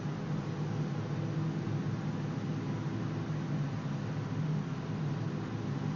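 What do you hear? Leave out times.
Steady, noisy ambient drone with a low hum and a held tone that fades in and out.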